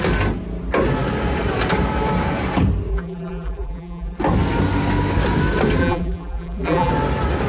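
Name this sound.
power window motor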